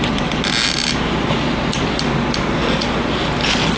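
Hand work with decorative paper and a hot glue gun: a short paper rustle about half a second in, then scattered light clicks, over a faint steady low hum.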